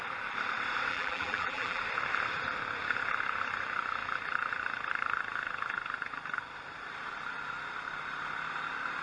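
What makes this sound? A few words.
motorcycle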